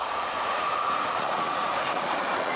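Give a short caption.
Regional passenger train of coaches running through the station without stopping.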